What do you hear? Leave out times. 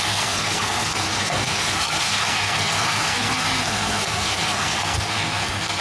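Sliced potatoes sizzling steadily in oil in a steel kadhai over a high gas flame, being stirred and turned over with a spatula.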